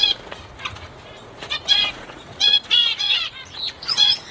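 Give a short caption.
Mixed aviary of small cage birds chirping and calling over one another in many short, rapid notes.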